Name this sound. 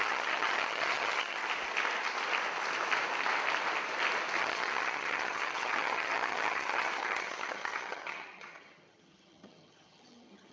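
applause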